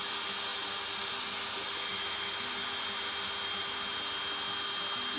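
DeWalt cordless drill/driver running steadily at constant speed, driving a screw up through a plywood van ceiling panel into the wooden strip above. It makes a loud, even motor whine with a high steady tone and no change in pitch.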